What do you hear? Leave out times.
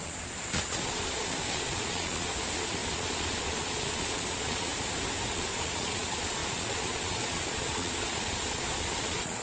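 Twigs and brush snapping in a scatter of sharp cracks as people push through dense undergrowth, over a steady hiss with a high-pitched whine.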